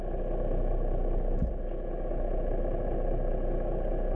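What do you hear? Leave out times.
Steady, muffled drone of a boat engine heard underwater, with a few short clicks and splashes as bait fish hit the water.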